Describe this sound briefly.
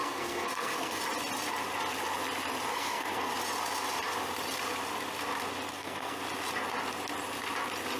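Hydraulic excavator demolishing a concrete road bridge: a dense crackling noise of breaking material with frequent irregular knocks, over the machine's running engine.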